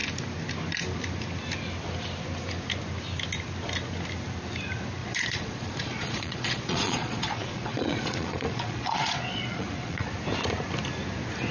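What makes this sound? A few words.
packaging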